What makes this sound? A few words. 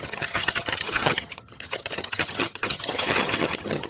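plastic bag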